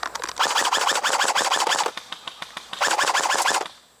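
Airsoft SCAR-L rifle firing two full-auto bursts of rapid clicking shots, about a dozen a second. The first burst lasts about a second and a half, the second under a second, about a second later.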